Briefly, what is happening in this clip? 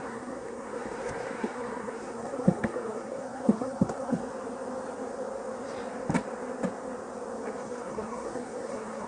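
Steady buzzing hum of a large mass of honeybees shaken out of their hive onto a sheet, with a few light knocks now and then.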